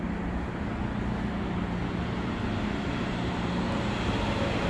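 Steady low rumble with a constant hum in an underground subway station while the track stands empty.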